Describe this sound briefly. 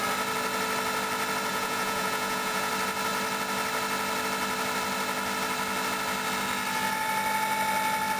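Bosch CSB 550 RE corded electric drill running steadily, spinning a DC treadmill motor used as a generator through a duct-taped shaft coupling.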